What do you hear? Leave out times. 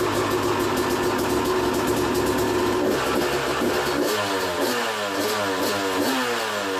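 2001 Yamaha YZ250 single-cylinder two-stroke engine idling steadily after a top-end rebuild and new jets.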